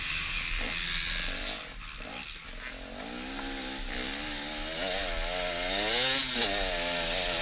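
Motocross bike engine under hard throttle, its pitch climbing and dropping several times from about three seconds in as the rider opens and closes the throttle. Wind rushes over the helmet-mounted microphone throughout.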